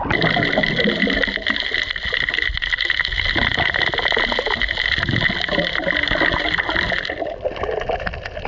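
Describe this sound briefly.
Water churning and bubbling around an underwater camera as a spearfisher swims and dives at night.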